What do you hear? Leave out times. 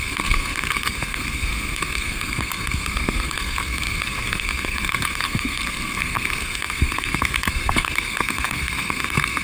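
Heavy rain, with drops striking close by as many irregular sharp ticks over a steady hiss.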